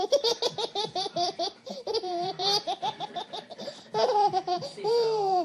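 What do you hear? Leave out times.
Baby laughing hard in repeated fits.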